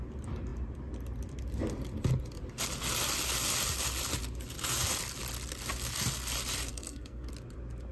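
Thin clear plastic bag holding scones crinkling as a hand grips and handles it. It is loudest between about three and five seconds in and fades toward the end.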